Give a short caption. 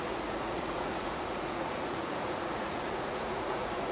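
Automated packaging machine running, a steady dense mechanical noise without a clear rhythm or change in level.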